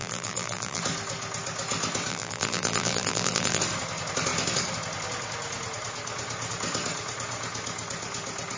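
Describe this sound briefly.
Lister TS2 air-cooled two-cylinder diesel engine running just after a cold start, with a fast, even exhaust beat.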